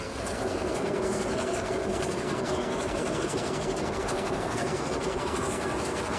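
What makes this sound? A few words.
engine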